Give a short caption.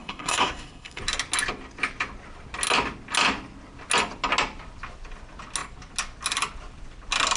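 Hand tools and parts clicking and clinking against stainless steel brake lines and their fittings during installation.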